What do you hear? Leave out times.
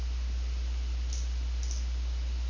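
Two pairs of faint, short computer mouse clicks over a steady low electrical hum.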